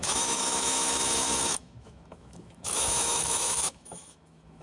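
Cordless power tool spinning a socket in two bursts, one of about a second and a half and one of about a second, with a steady motor whine, loosening bolts on the engine.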